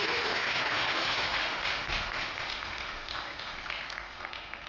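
Congregation applauding a choir. The clapping is loudest at first, then thins to scattered single claps that die away near the end.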